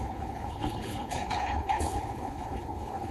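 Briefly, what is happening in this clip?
A steady machine drone with a humming band and a low rumble underneath.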